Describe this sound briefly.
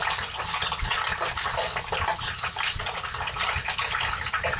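Crumbled tofu sizzling and crackling in a hot frying pan: a steady hiss with many small crackles, the sound of the tofu frying on its way to browning.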